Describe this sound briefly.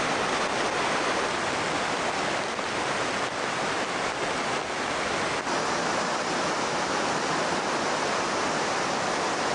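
Steady rush of a waterfall pouring into a stream, a continuous even wash of water noise.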